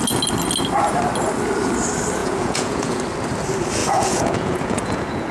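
Wood-fired hot-air Stirling engine running, a steady low mechanical noise, with a few light metallic clinks near the start and a single sharp click near the middle.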